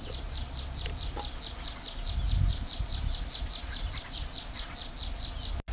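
High, rhythmic chirping from a small animal, about five chirps a second, over a low rumble; the chirping cuts off abruptly near the end.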